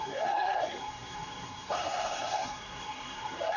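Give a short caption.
Dyna Myte DM3000 CNC lathe turning a Teflon part: its axis drive whines.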